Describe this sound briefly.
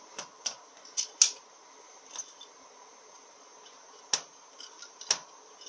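Small steel valve parts clicking and tapping against a cast iron Powerglide valve body as a valve, its spring and retainer pin are worked back into their bore, in scattered sharp clicks.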